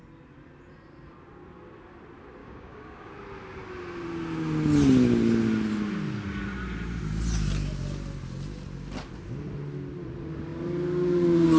Cock o' the North Road Races ... Oliver's Mount ... Senior motorcycle practice ...
Scarborough, UK, 24 June 2017, ~10:00